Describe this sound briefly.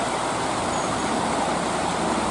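A shallow brook rushing over stones, blended with a steady rumble of distant road traffic.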